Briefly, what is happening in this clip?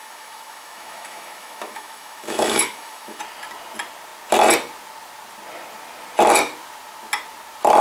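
Marking knife drawn along a steel rule, scoring a line in a wooden board.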